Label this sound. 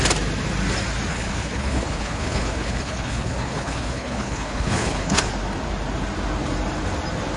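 tram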